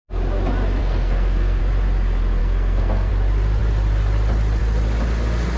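A vehicle engine running steadily with a low drone under a constant rushing noise. The sound cuts out for a moment just after the start.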